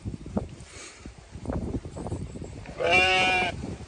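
A Zwartbles ewe bleats once, a single wavering call under a second long, about three seconds in, after a stretch of soft shuffling and rustling.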